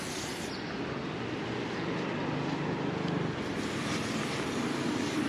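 Honda CB400X's parallel-twin engine running while the bike is ridden, under steady wind and road noise, the engine note a little stronger about halfway through.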